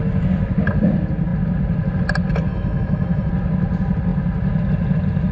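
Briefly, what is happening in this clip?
Motorcycle engines idling in slow, stop-and-go traffic: a steady low rumble with a constant drone, and a few faint clicks scattered through it.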